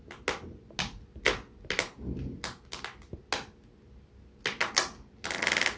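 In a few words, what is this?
clicks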